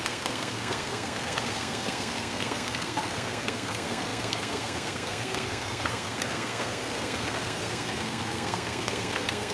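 Steady rain hiss with scattered faint drop ticks.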